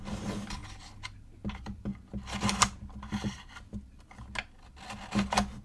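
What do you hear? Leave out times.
Wooden puzzle box being handled: small wooden sliders and knobs click and rasp as they are pushed and turned.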